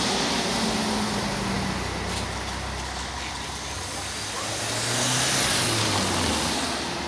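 Diesel coach engine running as the coach pulls away up a street, its sound fading as it moves off. A low engine note rises in pitch about four to six seconds in, over general street traffic noise.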